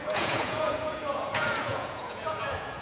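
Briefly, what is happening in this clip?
Floorball play in an echoing sports hall: sharp clacks from stick and ball, shoes squeaking briefly on the wooden court, and players calling out.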